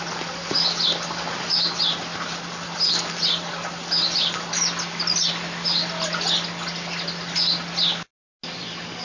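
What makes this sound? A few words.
sparrow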